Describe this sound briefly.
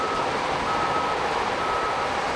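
Shantui DH17 crawler bulldozer running with its reverse alarm sounding: a steady train of evenly spaced single-pitch beeps over the continuous noise of the diesel engine and tracks.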